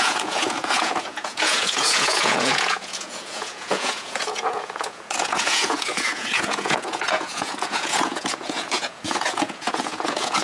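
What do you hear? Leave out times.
Cardboard packaging box being handled and opened: a tucked tab pulled free and flaps lifted, with scraping, tapping and rustling of cardboard throughout.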